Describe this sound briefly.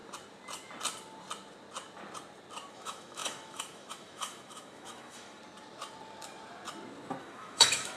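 Kitchen knife making quick small clicks and scrapes as a piece of ginger is peeled by hand, with a few louder clinks of metal on a steel pot.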